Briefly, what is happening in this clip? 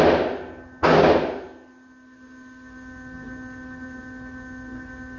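Gunshots at an indoor shooting range: about sixteen irregularly spaced shots, some in quick runs of two or three, each trailing off in a short echoing decay. A steady hum of several tones sits underneath between the shots.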